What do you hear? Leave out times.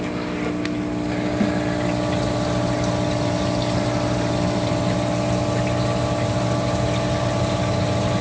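Reef aquarium sump equipment running: a steady electric hum from the return pump under rushing, churning water in a sump foamy with microbubbles.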